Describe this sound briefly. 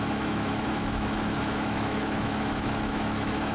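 Mud Buddy 35HD surface-drive mud motor running at full throttle, pushing a jon boat at speed, with a heavy rush of wind and spray.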